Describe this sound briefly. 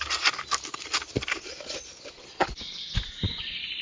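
Hands-on work with a shovel and log stools in soil: a run of sharp knocks and thuds over scraping and scuffling noise.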